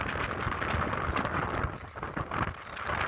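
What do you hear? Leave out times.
Wind rushing over the microphone on a moving vehicle, with engine and road noise underneath.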